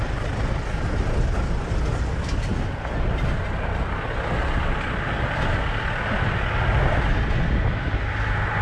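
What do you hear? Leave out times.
Jeep driving along a rough track: the engine runs with a steady low rumble under constant road noise.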